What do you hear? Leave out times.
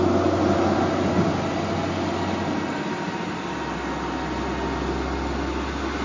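Heavy diesel trucks labouring uphill, engines running hard under load.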